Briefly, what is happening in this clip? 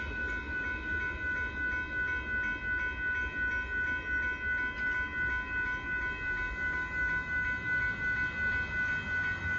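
Freight train (a Union Pacific gravel train) rolling past with a steady low rumble.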